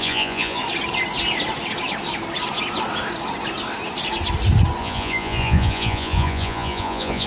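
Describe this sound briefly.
Insects drone steadily with scattered bird chirps over them.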